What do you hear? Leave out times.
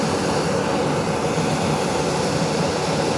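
Steady rushing background noise, even and unchanging throughout.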